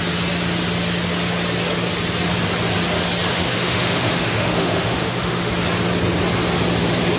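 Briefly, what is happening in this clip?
Steady hiss of high-pressure water spray in a car wash bay, with the steady low hum of the pump under it for most of the first part.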